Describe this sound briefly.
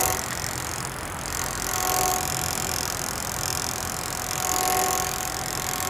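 Steady background noise with a low hum.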